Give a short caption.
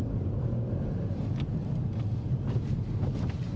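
Car cabin noise with the engine running low and a scattered series of sharp clicks and knocks from the car's controls.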